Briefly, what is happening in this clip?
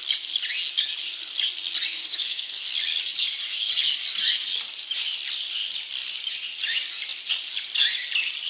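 A flock of swiftlets twittering without a break: a dense, high chatter of rapid, overlapping chirps.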